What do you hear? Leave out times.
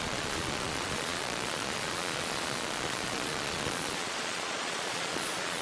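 Steady, loud rushing of a large waterfall in heavy flow. A deep low rumble underneath cuts out and returns abruptly a few times.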